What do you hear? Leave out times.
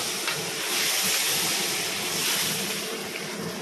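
Water poured from an aluminium pressure cooker into hot roasted semolina in a large aluminium kadai, sizzling and bubbling as it hits the pan, the first step of cooking rava kesari. The sizzle starts suddenly and slowly dies down.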